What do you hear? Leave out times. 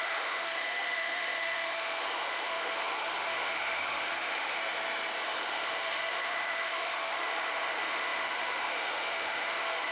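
Handheld hair dryer blowing steadily, heating a vinyl sticker on a motorcycle fairing to soften its adhesive for peeling.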